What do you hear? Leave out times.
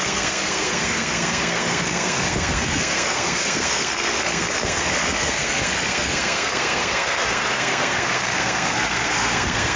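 Four-rotor agricultural spraying drone hovering low, its rotors and downwash making a loud, steady rushing whir.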